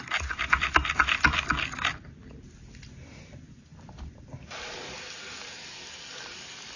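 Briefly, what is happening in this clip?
Cream of rice being stirred briskly in a bowl: a sharp click.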